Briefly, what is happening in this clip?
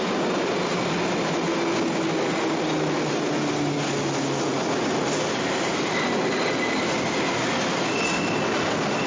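A London Underground 1972 Mk2 Stock tube train running through a platform: a steady, loud rumble of wheels on rail with a low whine that slides slowly in pitch.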